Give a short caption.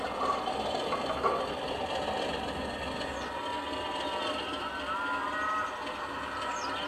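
Sound-fitted Accurascale Class 37 model locomotive sounding its horn in two blasts.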